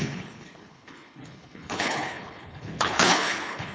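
Squash ball being struck back and forth: about six sharp hits of racket and ball on the court walls, each ringing in the court's echo, the loudest a little after three seconds in.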